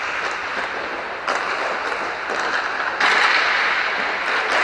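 Inline hockey sticks and puck clacking sharply several times, the loudest strike about three seconds in, echoing in a large hall over a steady hiss.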